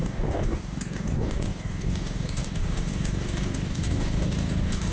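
Motorcycle engine running steadily at low road speed, with light clicking ticks over it.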